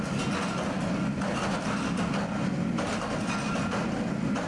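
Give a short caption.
Steady din of belt-driven flywheel presses and workshop machinery running.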